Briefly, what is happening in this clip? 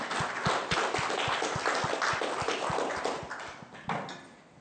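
Audience applauding.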